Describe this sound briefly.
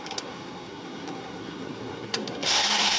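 Cordless ratchet running in short bursts as it drives in differential cover bolts.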